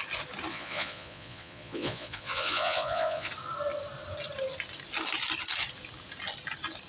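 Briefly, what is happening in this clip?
Water heating to the boil in a steel pot on a gas stove, with scattered clicks, pops and a few sharper knocks.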